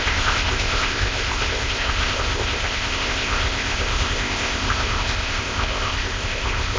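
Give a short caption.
Chicken thighs shallow-frying skin side down in about half an inch of hot oil in a cast iron skillet: a steady sizzle with fine crackling pops.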